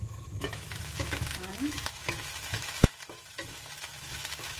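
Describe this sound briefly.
Carrots and broccoli sizzling in hot oil in a stainless steel frying pan, stirred with a wooden spatula that scrapes and clicks against the pan.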